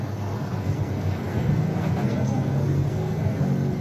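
A small electric ride-on children's train rolling along its track, heard over the steady hubbub of a busy shopping mall.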